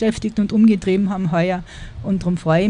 Innstraße, Innsbruck, Österreich - vogelweide 2018
Eröffnung Premierentage 2018: Not just for Trees, Christine S. Prantauer